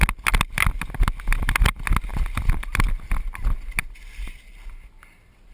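Running footsteps over dry leaf litter and twigs, with carried gear rattling: a fast, irregular run of knocks and rustles that eases off about four seconds in.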